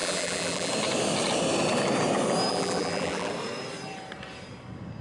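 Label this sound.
ducted fan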